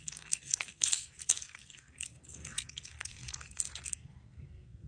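Capuchin monkey chewing with his mouth open, a run of quick wet smacking and crunching clicks. They thin out, stop briefly about four seconds in, and start again near the end.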